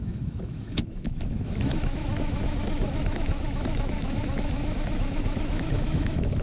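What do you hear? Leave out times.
Conventional fishing reel being worked while jigging an iron.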